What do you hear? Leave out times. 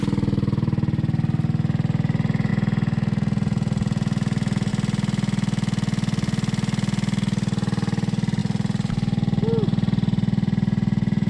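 A buggy's 150cc GY6 single-cylinder four-stroke engine runs steadily.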